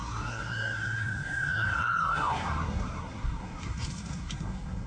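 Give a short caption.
Emergency vehicle siren.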